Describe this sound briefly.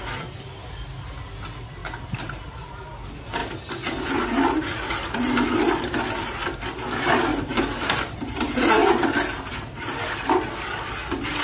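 Metal spoon stirring liquid chocolate agar pudding mix in an aluminium saucepan, scraping and clicking unevenly against the bottom and sides of the pan.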